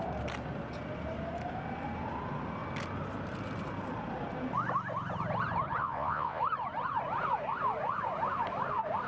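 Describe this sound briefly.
Police siren sounding over street traffic noise.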